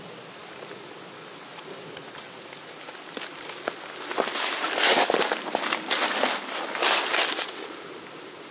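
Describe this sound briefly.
Footsteps through dry fallen leaves.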